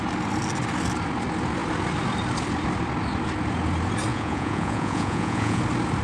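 Steady low background rumble and hiss, with a few faint ticks.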